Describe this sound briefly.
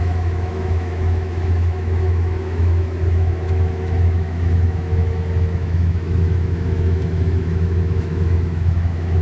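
Agrifac Condor self-propelled crop sprayer running steadily in the field, heard from inside its cab: a constant low drone with a few steady higher tones over it.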